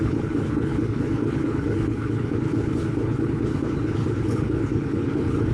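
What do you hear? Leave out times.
Twin six-cylinder Daihatsu marine diesel engines of a large river passenger launch running steadily at cruising speed, with a fast, even rhythmic throb.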